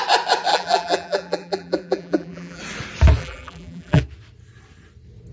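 A person's laughter, a rhythmic ha-ha-ha that fades away over the first two seconds. Then comes a dull thump and, about a second later, a sharp knock as the phone is handled.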